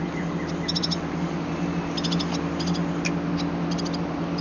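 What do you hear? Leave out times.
Frogs calling at a lakeshore at dusk: short high chirps and clicks come and go.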